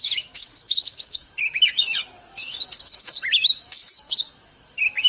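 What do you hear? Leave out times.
Oriental magpie-robin singing: a rapid, varied run of short loud phrases of high whistles, slurred notes and trills, one after another with brief gaps, over a steady thin high tone.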